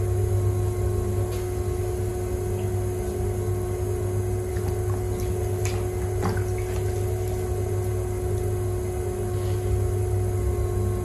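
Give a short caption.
Electric potter's wheel motor running with a steady hum as the wheel spins, while a sponge held against the wet clay bowl soaks up water, with a few light knocks along the way.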